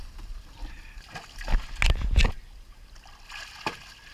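German shepherd plunging into pool water after a sunken ball: splashing throughout, with two loud splashes about two seconds in, then quieter water sounds as it surfaces.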